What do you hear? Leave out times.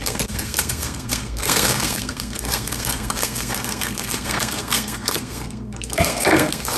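Plastic packaging crinkling and rustling as items are unwrapped and handled, with scattered clicks and taps.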